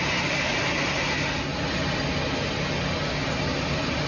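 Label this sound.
industrial machinery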